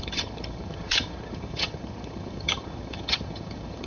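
Sharp plastic clicks from a K'nex gun's hand crank being worked: about five uneven clicks, the loudest about a second in.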